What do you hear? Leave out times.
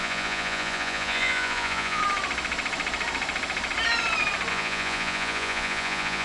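Six-week-old kittens mewing.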